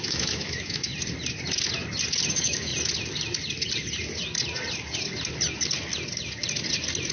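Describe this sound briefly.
Many hummingbirds swarming and chasing each other: a steady hum of wings, with frequent short, high-pitched chips and squeaks throughout.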